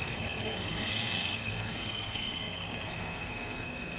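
NJ Transit commuter train passing along the platform track, its wheels giving a high, steady squeal over the noise of the moving cars. Loudest about a second in, then slowly fading as the train moves away.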